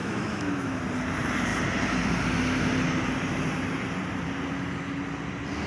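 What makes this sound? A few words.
bus engine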